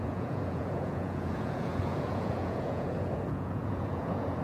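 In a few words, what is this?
background noise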